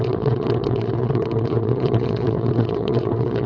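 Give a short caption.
Steady rush of wind and tyre noise picked up by a bicycle-mounted action camera riding along an asphalt road at about 24 km/h.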